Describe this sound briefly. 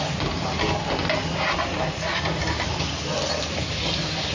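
A stuffed puri deep-frying in hot oil in a kadai, sizzling steadily with scattered pops and crackles. A slotted spoon presses it and ladles oil over it.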